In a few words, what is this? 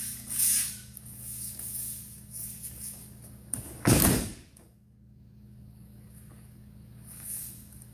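judo breakfall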